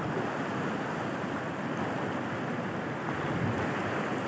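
Rushing water of a river in flash flood: the swollen, fast current makes a steady, even roar.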